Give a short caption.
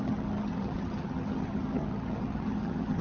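A steady low machine hum.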